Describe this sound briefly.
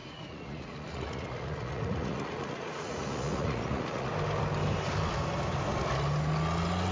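Modified pulling tractor's engine running flat out under load as it drags the weight sled, a steady high drone.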